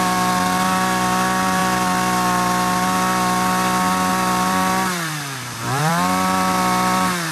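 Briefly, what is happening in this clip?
Robin ECO22 brush cutter's small 23cc two-stroke engine on a test run.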